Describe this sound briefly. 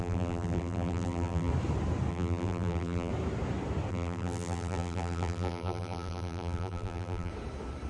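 Osaka Metro Chuo Line train running past along the platform.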